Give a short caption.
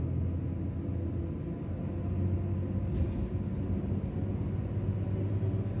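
City bus's engine running and road noise heard from inside the cabin as the bus drives along, a low rumble that swells and eases.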